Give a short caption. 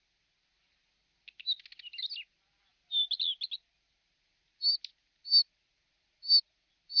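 Northern wheatear singing: short, scratchy warbling phrases with pauses between them.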